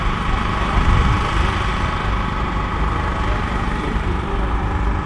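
Diesel tractor engine idling steadily with a low, even rumble.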